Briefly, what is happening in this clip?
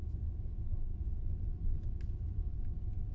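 A car driving, heard from inside: a loud, steady low rumble of road and engine noise.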